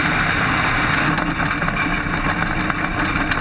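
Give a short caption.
Dirt-track modified race car's engine heard from inside the cockpit, running loud and steady at low speed.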